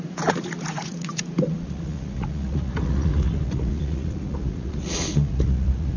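Lake water sloshing against a boat's hull, with a low rumble that sets in about one and a half seconds in. A quick run of clicks and taps comes about half a second in, and a short hiss a little past five seconds.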